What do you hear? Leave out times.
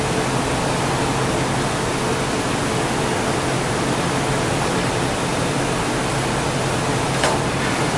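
Steady loud roar of a glassblowing studio's equipment, furnace or glory-hole burners and fans running, with a low hum.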